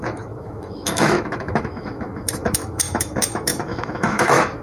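Steel circlip being worked onto the splined main shaft of a Honda CG150-type 5-speed gearbox with circlip pliers, with gears shifting on the shaft: a string of sharp metallic clicks and clinks, the loudest about a second in and near the end.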